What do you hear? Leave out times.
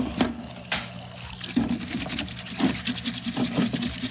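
Parts washer running, its solvent pouring and splashing over steel scroll-chuck parts as they are degreased. Frequent sharp clicks and knocks of the metal parts being handled, over a steady low hum.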